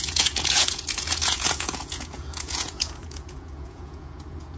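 Foil wrapper of a Pokémon trading card booster pack crinkling as it is pulled open: dense crackling that thins out to a few light ticks about three seconds in.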